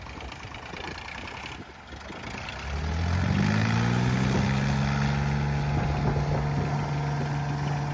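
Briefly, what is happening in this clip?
Three-cylinder diesel tractor engines straining under full load in a tractor tug-of-war.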